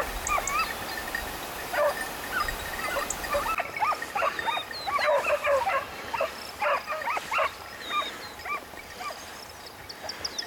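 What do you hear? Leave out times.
Distant hunting hounds yelping and baying in short bursts from the scrub: the pack giving tongue on a hare's trail.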